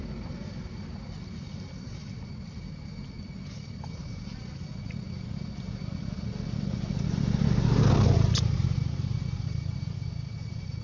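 A motor vehicle's engine passing by: a steady low rumble that swells to its loudest about eight seconds in, then fades away, with one sharp click near the peak.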